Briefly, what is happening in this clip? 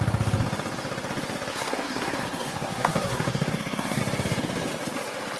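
Honda Dream motorcycle's small four-stroke engine running as it rides slowly.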